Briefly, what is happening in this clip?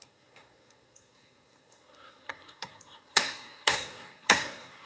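Hammer blows knocking the fastening strips off a greenhouse frame: a few faint taps.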